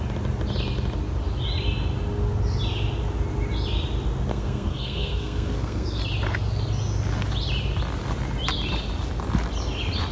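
A woodland songbird singing a long string of short high phrases, one to two a second, over a faint low rumble. A few soft footsteps on a dirt trail come in the second half.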